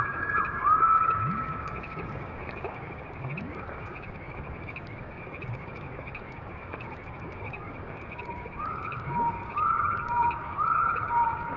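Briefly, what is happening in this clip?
Swamp chorus of calling frogs.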